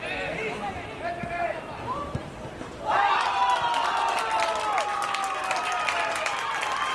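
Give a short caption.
Spectators and players at a football match shouting.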